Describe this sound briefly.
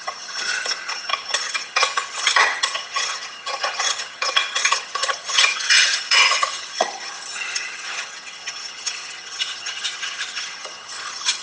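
Spanner and loose metal parts clicking and clinking on the exhaust manifold nuts of a Ford flathead V8 as the nuts are undone: an irregular run of sharp metallic clicks and taps, busiest in a few clusters.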